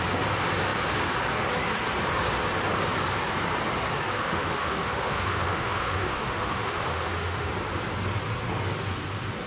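Caramel, thinned with hot water, boiling hard in a wok with a steady hiss and bubbling, slowly quietening. This is the stage of making a caramel sauce after hot water goes into the melted sugar.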